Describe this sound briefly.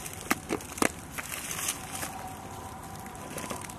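A hand rubbing red spice powder into raw whole chickens in a plastic bowl: uneven rustling and crinkling as the skin and powder are worked.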